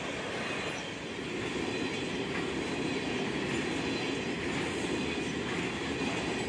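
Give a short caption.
Loaded tank cars of a freight train rolling past: steady noise of steel wheels on rail, with a faint high wheel squeal.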